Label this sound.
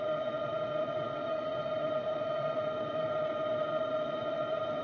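crane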